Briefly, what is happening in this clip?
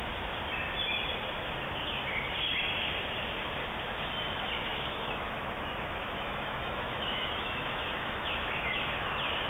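Outdoor ambience: scattered short bird calls over a steady hiss of background noise.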